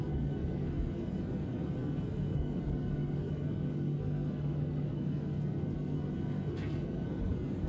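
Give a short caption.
Cabin noise of a Boeing 737-800 rolling slowly on the runway, heard from a window seat over the wing: a steady rumble with the hum of its CFM56-7B engines at low thrust.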